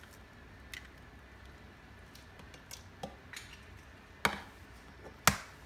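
An egg knocked against the rim of a bowl to crack it: two sharp knocks about a second apart near the end, after a few lighter clicks of eggshell being handled.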